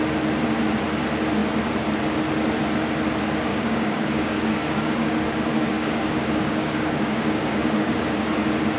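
A fan running steadily: a constant whir with a low, unchanging hum.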